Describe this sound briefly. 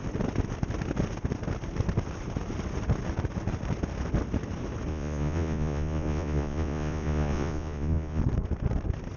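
Ice boat runners rumbling and crackling steadily over the lake ice as the boat sails along, with wind buffeting the microphone.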